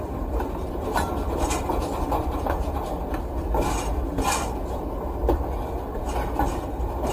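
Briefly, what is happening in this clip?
Freight train cars rolling over the track: a steady low rumble with frequent, irregular metallic clicks and knocks from the wheels.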